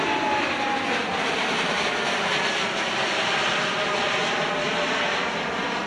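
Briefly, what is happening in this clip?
Boeing 787-9 airliner's two turbofan engines at climb power just after takeoff, a loud jet roar passing overhead.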